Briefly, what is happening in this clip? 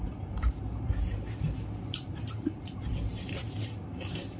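Close-up eating sounds of rice and curry eaten by hand: chewing and lip smacking, with many sharp irregular mouth clicks over a low steady hum.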